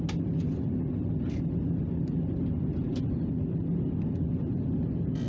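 Steady low drone of an airliner cabin in flight: engine and airflow noise, with a few faint short clicks.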